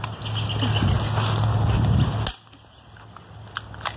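Airsoft pistol firing: a rising rustle, then one sharp crack about two and a half seconds in, and a couple of fainter clicks near the end.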